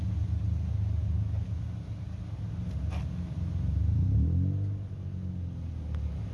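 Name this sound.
car exhaust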